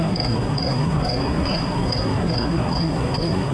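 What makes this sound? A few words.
ventilation system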